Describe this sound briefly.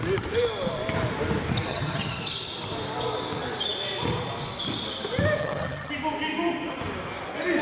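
Pickup basketball game in an echoing gym: a basketball bouncing on the hardwood floor, sneakers squeaking, and players' voices calling out across the court.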